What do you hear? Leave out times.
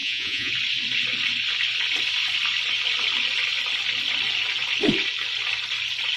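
Hot oil sizzling steadily in a frying pan as eggs fry inside bitter melon rings.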